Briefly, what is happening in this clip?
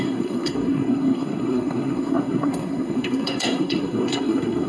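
Large pot of soup boiling steadily on the stove, a constant bubbling, with several sharp clinks of a spoon and fork on a ceramic plate.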